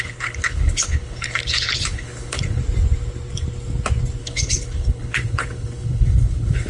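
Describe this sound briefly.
A cat crunching dry kibble: an uneven run of short, sharp clicks, with a steady low rumble underneath.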